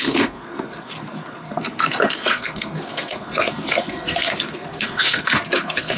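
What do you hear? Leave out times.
Paper banknotes rustling and crinkling in quick, irregular crackles as a stack of dollar bills is handled and pushed into a tight paper cash envelope.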